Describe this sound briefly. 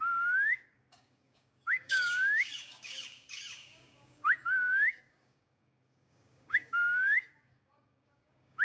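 Pet parrot calling over and over.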